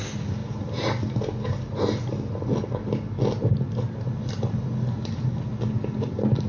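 A person biting into and chewing a bread-like pastry, a string of short, irregular mouth noises over a steady low hum.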